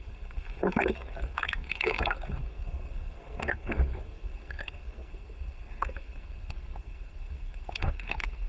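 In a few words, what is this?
water splashing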